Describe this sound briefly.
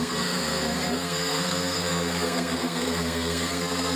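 Octocopter's eight electric motors and propellers buzzing steadily, heard up close from a camera on the frame. The pitch wavers up and down as the throttle changes.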